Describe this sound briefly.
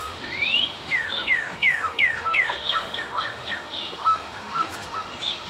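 Wild songbirds calling and singing.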